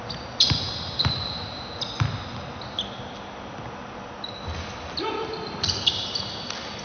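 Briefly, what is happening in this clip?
A basketball bouncing on a hardwood court, irregular thuds as it is dribbled and passed, with sneakers squeaking in short high squeals on the floor between them.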